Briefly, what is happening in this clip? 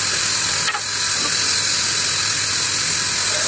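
Large band saw running steadily while an old wooden beam is fed through its blade: a constant motor hum under the hiss of the blade cutting wood.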